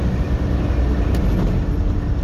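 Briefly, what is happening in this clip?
Steady drone of a big-rig truck's diesel engine with tyre and wind noise, heard from inside the cab while cruising at highway speed; a low, even engine hum runs under it throughout.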